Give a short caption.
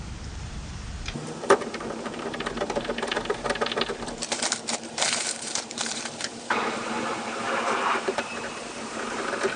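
Number 10 wood screws being driven by hand with a screwdriver through a caster wheel's steel mounting plate into plywood: a long run of small irregular clicks and creaks.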